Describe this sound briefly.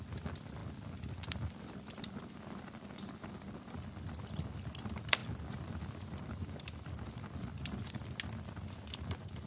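Burning plastic of a melted mini fan, crackling with scattered sharp pops over a steady low rumble.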